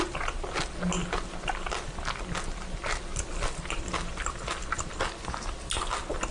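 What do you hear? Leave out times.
Close-miked mouth sounds of a person chewing a mouthful of gimbap and kimchi: a dense run of wet smacks and crisp crunches.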